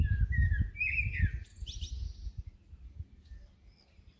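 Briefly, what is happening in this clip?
Songbirds singing: a few chirps early on.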